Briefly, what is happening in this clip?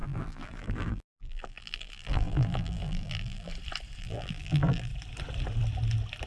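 Underwater sound through a GoPro during a spearfishing dive: water rushing and gurgling around the camera.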